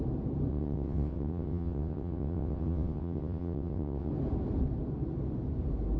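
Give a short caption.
Steady road noise inside a Honda Civic cabin at highway speed: a low rumble of tyres and engine that holds even throughout.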